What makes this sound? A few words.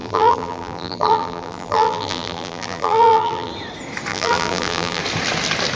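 goose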